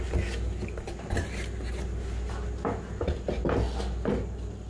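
Several faint knocks and clicks of a Weber metal poultry roaster pan being handled, scattered through, over a low steady hum.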